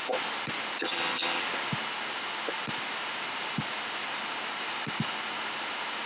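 About a dozen computer mouse clicks at irregular intervals, a few in quick pairs, over a faint steady hiss.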